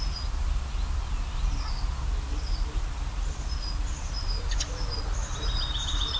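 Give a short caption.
Several small songbirds chirping and singing: many short high chirps and falling notes, with two buzzy trills, over a steady low rumble.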